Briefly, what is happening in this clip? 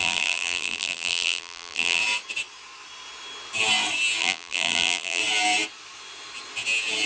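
Angle grinder with a thin cut-off disc cutting into a steel saw blade in short bursts, the disc running up and dropping off between cuts.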